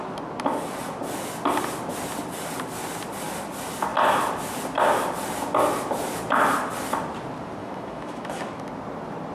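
Hand brayer rolled back and forth over black printing ink on a wooden inking board, giving a quick series of sticky, hissing passes. Several sharp knocks come as the roller is set down or reversed on the board, loudest in the middle. The rolling stops about six and a half seconds in.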